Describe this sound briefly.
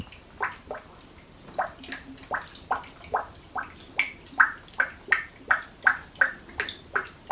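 Gurgling from a freshly filled PC water-cooling loop.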